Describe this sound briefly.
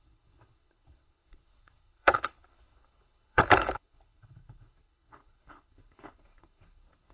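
Small metal clicks, taps and scrapes from tweezers and a screwdriver working the rusty parts of a hand drill, starting with a sharp click as a small part drops into a plastic tray.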